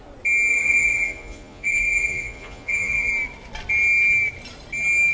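Five short, steady, high-pitched whistle blasts, about one a second, giving the signal to a traditional drum troupe. A single loud drum strike comes near the end.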